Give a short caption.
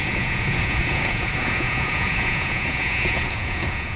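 Loud, steady wind rushing past a GoPro camera through a skydive: aircraft noise at the open door.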